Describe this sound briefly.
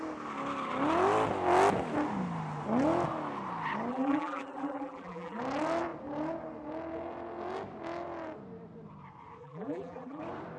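Nissan Skyline GT-R R33's RB26DETT twin-turbo straight-six revving up and down again and again while drifting, over the hiss of sliding tyres.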